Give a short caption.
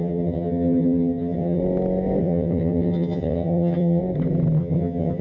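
Honda B16B 1.6-litre DOHC VTEC four-cylinder engine of a rally Honda Civic, heard from inside the cabin, driven hard: the engine note repeatedly climbs and drops as the car accelerates and lifts off.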